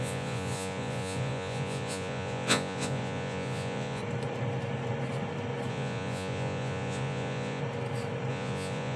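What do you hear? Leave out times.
Kitchen knife cutting ginger and cabbage on a wooden cutting board.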